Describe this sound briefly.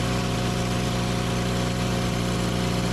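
Sawmill engine running steadily at a constant speed.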